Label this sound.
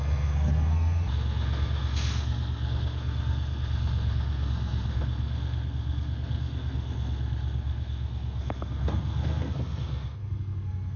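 vehicle engine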